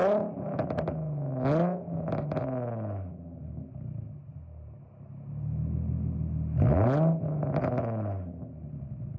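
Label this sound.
car exhaust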